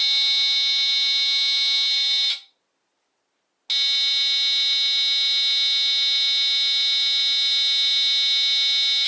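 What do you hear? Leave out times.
HeathKit Smoke Sentinel 30-77L photoelectric smoke alarm's mechanical horn sounding under the test button.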